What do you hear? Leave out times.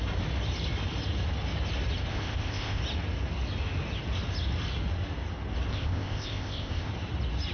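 Container wagons of a freight train rolling past, a steady low rumble.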